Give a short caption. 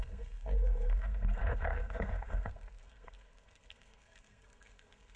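Underwater sound through an action camera's waterproof housing on a freediving spearfisher.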